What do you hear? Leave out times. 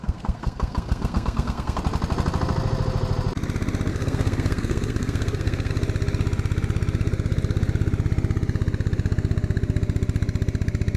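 Tractor engine running steadily with a fast, even chugging pulse. Its tone shifts abruptly a few times.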